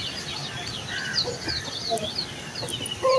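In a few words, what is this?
fowl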